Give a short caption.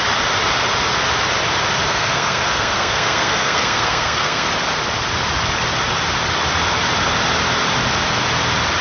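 Heavy rain pouring steadily, with water streaming off a roof edge.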